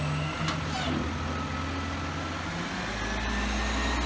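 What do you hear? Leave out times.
Autocar Xpeditor front-loader garbage truck's engine idling steadily.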